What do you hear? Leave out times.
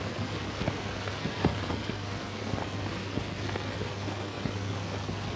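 Steady hiss and crackle of an old 1930s film soundtrack with no speech, over a constant low hum.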